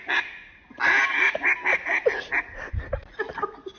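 Mallard-style duck call blown in fast runs of quacks, about five a second, pausing briefly before a second run about a second in. It comes through a laptop's speaker over a video call.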